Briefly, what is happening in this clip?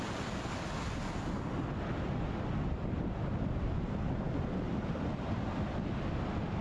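Ocean surf breaking and washing over the sand around the wader's legs, with wind rumbling on the microphone.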